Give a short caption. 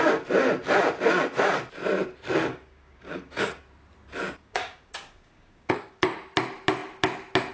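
Hand chisel cutting into Tasmanian oak end grain to clear dovetail waste: a string of sharp clicks and cracks as the edge bites the fibres.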